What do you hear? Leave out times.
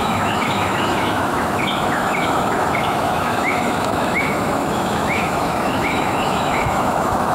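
Birds chirping in many short, repeated calls, with a thin steady high-pitched whine underneath.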